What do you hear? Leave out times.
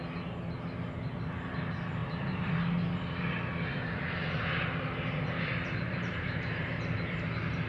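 ATR 72-600 turboprop airliner's twin Pratt & Whitney PW127M engines and propellers during the landing rollout.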